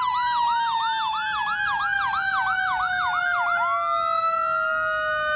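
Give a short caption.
Fire engine sirens.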